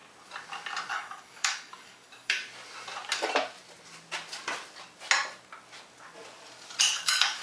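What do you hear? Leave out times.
Metal wrench clinking and clicking irregularly against the bolts and aluminium housing of a 1959 Evinrude Fastwin outboard's lower unit as its mounting bolts are tightened.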